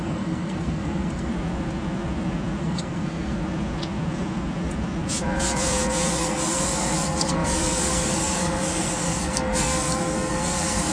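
Small airbrush compressor running with a steady hum. About five and a half seconds in, an airbrush starts spraying paint, a hiss of air with a few short breaks as the trigger is let off.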